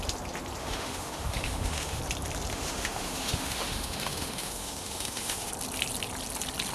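Water flushing out of the open anode-rod port of a Suburban RV water heater tank, pushed through by city water pressure to rinse out sediment, splashing and dripping down the outside of the camper with many small splatters.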